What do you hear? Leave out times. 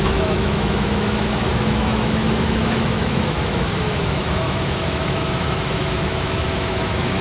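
Inside a 2022 Gillig Low Floor Plus 40-foot CNG transit bus under way: a steady drone of the natural-gas engine and road noise.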